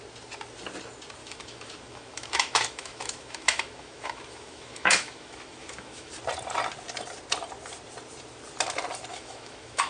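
Scattered plastic clicks and knocks as a portable CD player's batteries are pulled from their compartment and the player's plastic case is handled and set on the work mat; the loudest knock comes about five seconds in.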